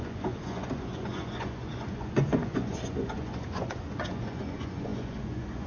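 Ribbed rubber serpentine belt rubbing and scraping against the pulleys and engine parts as it is fed by hand under the alternator pulley, with a few light taps and knocks.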